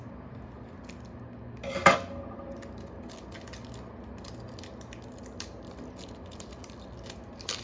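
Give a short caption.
Paper rulebook and cardboard game box handled on a table.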